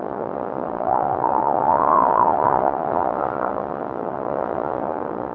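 Snowfall ambience track: a steady rushing noise that swells into a louder, wavering gust about a second in and eases back down after about three seconds.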